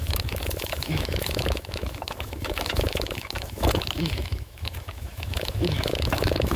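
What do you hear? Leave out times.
Mountain bike rolling over a rough forest trail: a dense run of crunching and rattling clicks from the tyres and bike, over a steady low rumble on the microphone.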